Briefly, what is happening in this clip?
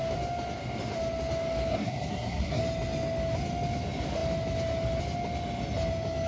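Container freight train running past on the rails with a dense, loud rumble.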